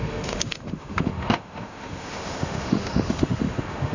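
Outdoor background noise: a steady low rumble, with a few light clicks and taps between about half a second and one and a half seconds in.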